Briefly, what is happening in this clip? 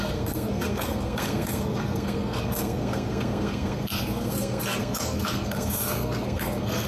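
Close-up chewing and biting of crunchy fried food, with irregular crisp crackles of the breading or crust, over a steady low hum.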